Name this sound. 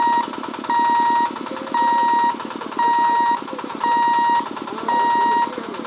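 warning hooter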